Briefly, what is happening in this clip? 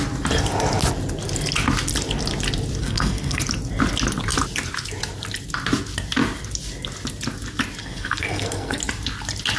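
A bare hand squishing raw boneless chicken pieces through a wet egg and cornflour marinade on a plate: irregular wet squelches and smacks.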